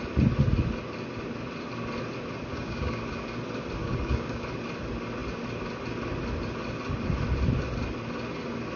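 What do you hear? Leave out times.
A steady machine hum, with a few short, low rumbles breaking in.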